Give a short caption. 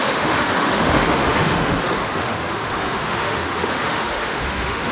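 Sea surf washing on a rocky shore, with wind buffeting the microphone.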